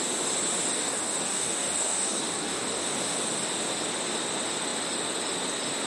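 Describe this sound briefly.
Crickets trilling steadily in a late-summer insect chorus, with a fainter regular pulsing chirp over a soft background hiss.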